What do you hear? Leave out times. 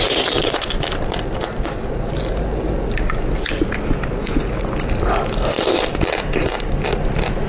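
Close-miked biting and chewing of shell-on seafood in spicy sauce, with many small crunches and clicks throughout.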